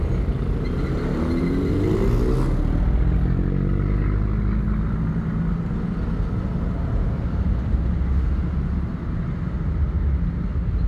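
A motor vehicle's engine running close by, with a rising pitch about one and a half seconds in as it revs.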